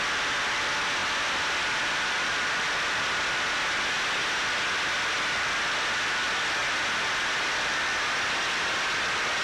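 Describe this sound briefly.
Onboard sound of a Caipirinha flying-wing FPV plane in flight: a steady, loud rush of wind with a thin whine from its electric motor and propeller that drifts slightly in pitch.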